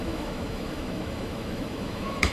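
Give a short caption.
Metal spoon working cake batter.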